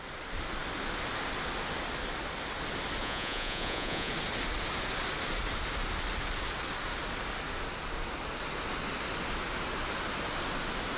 新月沙灣, Zhubei City - High tide time
Beach, Waves, High tide time, Binaural recordings, Sony PCM D100+ Soundman OKM II
21 September, ~10:00